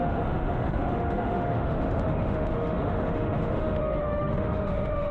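FPV drone's electric motors and propellers whining steadily, the pitch easing a little lower about halfway through as the throttle changes, over a loud low rush of air noise on the onboard microphone.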